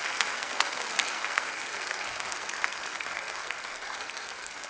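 Audience applauding, with many hands clapping; the applause slowly dies down.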